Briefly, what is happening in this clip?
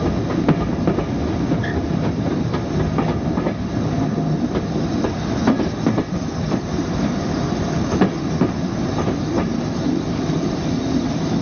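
Coaches of a steam-hauled passenger train running along the track, wheels clicking over rail joints in a steady rolling din, heard close up from an open carriage window.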